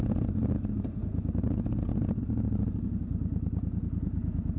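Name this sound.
motorcycle engine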